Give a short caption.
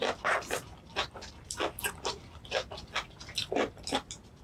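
Close-miked chewing of spicy green onion kimchi: wet smacking and crunching mouth sounds in quick, irregular clicks, with a longer hiss late on.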